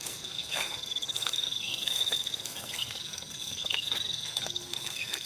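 Insects trilling steadily in a high, pulsing drone, with irregular footsteps in grass.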